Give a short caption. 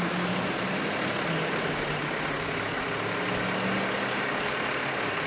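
Street traffic at an intersection: a steady wash of road noise with the low, wavering hum of car engines.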